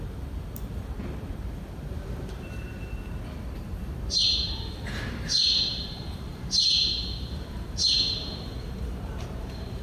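Four loud, high chirps a little over a second apart, each sweeping down in pitch, over faint room hum.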